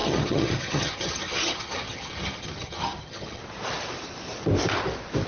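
Soft scuffing and footsteps on a carpeted floor as a puppy hops down from a low carpeted platform and moves about with its handler, with a few short sharper knocks, one about one and a half seconds in and a couple near the end.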